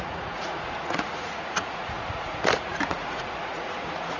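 Scissors cutting through a thin cardboard Funko Pop box: a handful of short, crisp snips and crackles, the loudest a little past halfway, over a steady background hiss.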